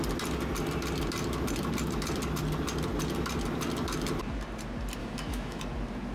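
Irregular light metallic clicking and ticking as a steel socket and a new pump-shaft bearing are handled and set under a hydraulic shop press, over a steady low hum that stops about two-thirds of the way through.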